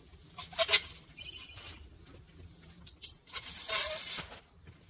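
Pop-up canopy being collapsed by hand: the metal scissor frame rattles and squeaks and the fabric top rustles as it folds. The loudest bursts come about a second in and again around four seconds in.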